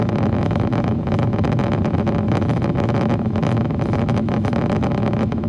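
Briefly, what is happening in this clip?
Steady roar inside the cabin of a Boeing 777-300ER in flight, from its GE90 engines and the airflow over the fuselage, heard at a window seat by the wing.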